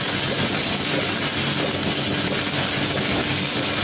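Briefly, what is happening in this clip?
Robotic MIG welding arc burning without a break: a steady hiss with a steady low hum underneath.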